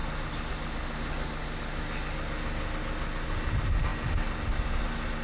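Steady low motor hum, with a few low thumps about three and a half to four and a half seconds in.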